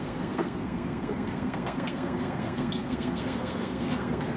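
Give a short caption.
Steady low background rumble, with scattered light taps and rubbing from hands pressing and rolling dumpling wrappers on a floured steel counter.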